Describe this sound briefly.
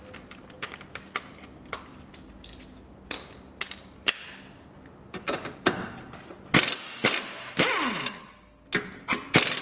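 Hand ratchet clicking in short irregular runs, with metallic clinks of socket and tool, as the rear engine mount's two nuts are undone from the subframe.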